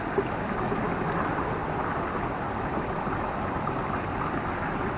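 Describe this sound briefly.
Steady rush of flowing stream water.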